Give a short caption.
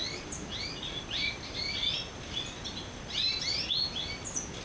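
Many caged European goldfinches twittering and chirping in quick short calls.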